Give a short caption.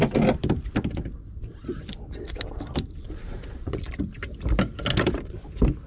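Scattered knocks, clicks and handling clatter of fishing tackle on a small boat's deck.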